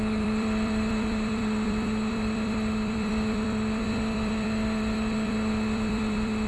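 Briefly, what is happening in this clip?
HobbyZone Champ RC plane's electric motor and propeller, heard from a camera riding on the plane: a steady buzzing whine at a constant pitch through level flight.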